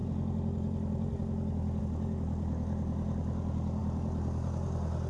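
Motorcycle engine idling steadily at an even pitch, loud and close.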